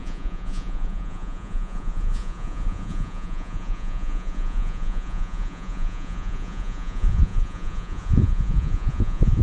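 A car engine idling steadily at a tuning shop, a low even hum. In the last couple of seconds, wind buffets the microphone in uneven low rumbles.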